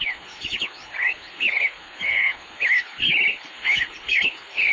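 Birdsong: short, high, whistled chirps that glide up and down, repeating about two or three times a second.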